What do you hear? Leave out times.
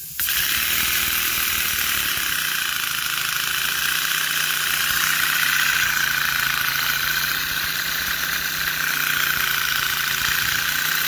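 Model Comber rotary steam engine running.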